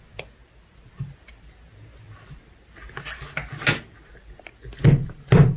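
Clear slime, gone soft and a little sticky, being handled in a plastic tub. A run of small sticky clicks and crackles comes about three seconds in, then two loud thumps about half a second apart near the end.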